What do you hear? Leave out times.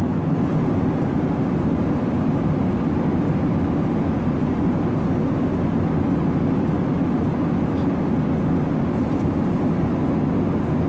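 Steady cabin noise of an airliner in cruise flight: the even hum of the engines and the airflow over the fuselage, unchanging in level.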